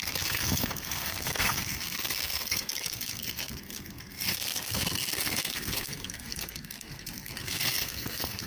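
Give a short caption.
Irregular rustling and crackling of dry forest undergrowth and pine-needle litter being brushed through, in uneven bursts with short quieter gaps.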